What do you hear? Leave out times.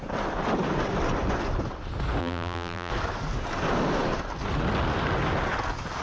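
Skis scraping and carving on packed snow during a fast downhill run, swelling and fading with each turn, under heavy wind noise on the microphone.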